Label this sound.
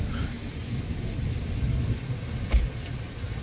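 car engine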